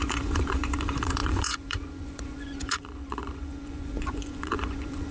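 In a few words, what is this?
handling noise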